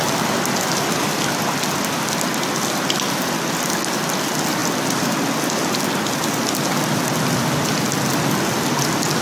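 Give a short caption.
Steady rushing water noise from the storm-swollen river running high and fast, with faint scattered ticks.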